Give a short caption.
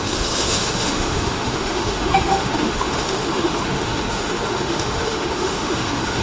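A creek running steadily over and under rocks, an even rush of water.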